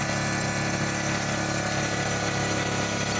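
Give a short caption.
Excavator-mounted vibratory pile hammer running, clamped onto a steel sheet pile and vibrating it into the ground.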